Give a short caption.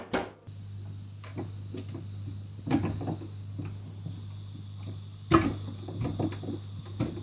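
Plastic cat flap clacking and knocking as a cat pushes through it, an irregular run of sharp knocks with a few louder bangs, over a steady low hum.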